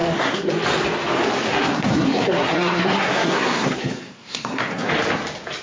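A heavy homemade wooden desk scraping across a wooden floor as it is pushed, for about four seconds. This is followed by knocks and rattles as an office chair is pulled in and sat on.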